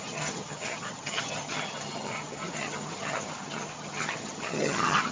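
Dogs tugging and biting at a fallen tree's leafy branches: faint, scattered rustling and crackling of leaves and twigs, a little louder near the end.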